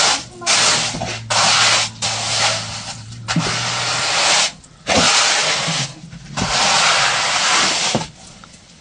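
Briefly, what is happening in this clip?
A trowel scraping and smoothing cement in repeated strokes.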